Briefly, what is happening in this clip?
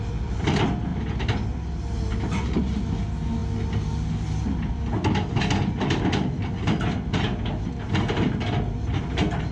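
Sany SY215C excavator's diesel engine and hydraulics running steadily under load, with frequent clanks and rattles as the bucket scrapes soil and stones on a slope.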